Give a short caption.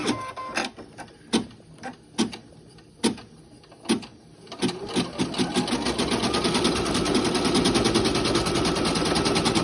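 Baby Lock Flourish 2 embroidery machine starting up.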